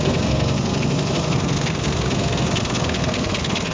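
Chang Jiang sidecar motorcycle's flat-twin engine running at a steady, unchanging speed, with a fast, even ticking over the engine note.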